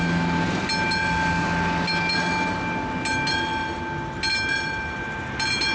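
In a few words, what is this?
crossing bell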